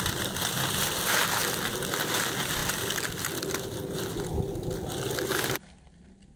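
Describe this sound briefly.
Dry pine needles and leaf litter crunching and rustling under a hand as a porcini (king bolete) is dug and worked loose from the forest floor, a dense irregular crackle.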